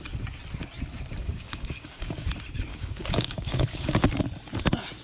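Close handling noise as hands rig fishing tackle right by the microphone: irregular clicks and knocks over a low rumble, busiest from about three to four and a half seconds in.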